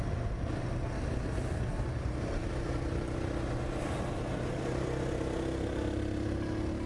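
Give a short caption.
Motorcycle engine running while being ridden, its pitch climbing and dropping back several times as the rider accelerates and changes gear, under steady wind and road noise.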